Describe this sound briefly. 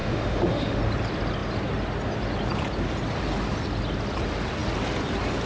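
A ship's engine hums steadily and low over a wash of water and wind noise.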